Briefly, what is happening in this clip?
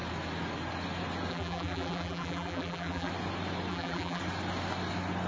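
Volvo truck's diesel engine running steadily under load while it wades through floodwater, with a continuous rush of water around the cab and wheels.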